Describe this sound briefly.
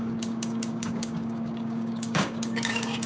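Steel ladle clinking and scraping against an aluminium pressure cooker as curry is stirred.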